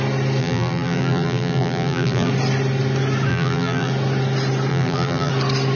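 A machine's motor running with a steady hum, with a few faint clicks over it.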